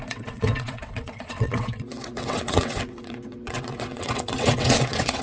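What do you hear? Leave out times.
Kitchen sounds in short cut-together clips: utensils, dishes and pans clattering and knocking.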